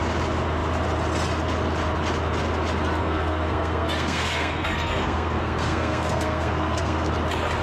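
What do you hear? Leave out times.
Engine idling steadily with a low drone.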